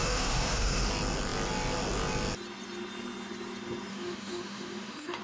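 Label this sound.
hair clipper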